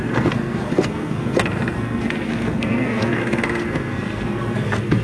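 Electric trolling motor on a bass boat humming steadily, with a few sharp light knocks and taps against the hull.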